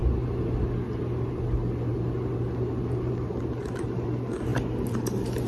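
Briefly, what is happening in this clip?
Steady low background hum and rumble.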